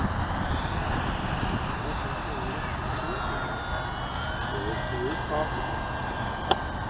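E-Flite P-51 Mustang electric RC plane flying at a distance: a faint motor and propeller whine that slowly rises and falls in pitch as the plane passes, over steady low background noise. There is a single sharp click about six and a half seconds in.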